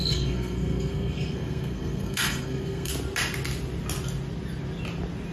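Two sharp knocks about a second apart over a steady low hum, with a few faint bird chirps near the start.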